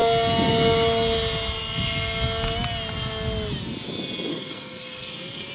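Durafly Goblin Racer's electric motor and propeller whining at three-quarter throttle just after a hand launch. The pitch holds steady for about three seconds, wavers, drops, and fades as the plane climbs away.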